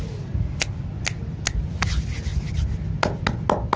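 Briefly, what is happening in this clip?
Hands handling plastic-wrapped lollipops: scattered sharp taps and clicks.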